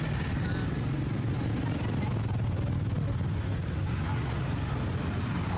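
Steady low rumble of outdoor background noise, even in level throughout, with a faint brief high squeak about half a second in.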